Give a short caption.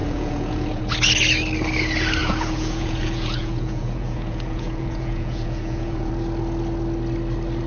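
Motorboat engine running steadily, a low drone with a steady hum.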